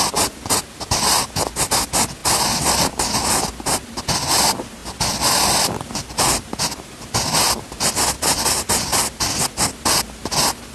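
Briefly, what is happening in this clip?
Staedtler Mars Lumograph Jumbo 8B graphite pencil writing on paper.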